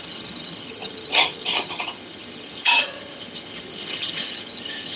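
Small metal clicks and scrapes of a threaded fitting being handled in an air compressor's cylinder head, then, about three seconds in, a single sharp metallic snap with a brief ring as locking pliers clamp onto the fitting.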